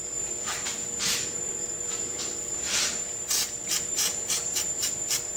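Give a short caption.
Repeated short hissing bursts of an aerosol can of penetrating oil, sprayed through a straw onto a Lawn-Boy mower carburetor's throttle shaft to free the gummed-up, stuck butterfly. A steady high-pitched whine runs underneath.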